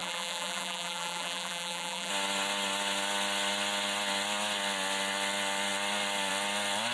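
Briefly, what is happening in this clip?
Gas-powered ice auger running under load as it bores down through ice over two feet thick, its engine pitch rising and dropping back several times as the bit cuts.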